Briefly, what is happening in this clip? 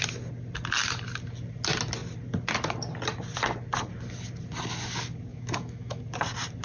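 Adhesive being run onto the back of a cardstock panel.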